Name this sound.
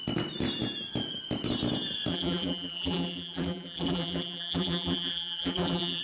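fireworks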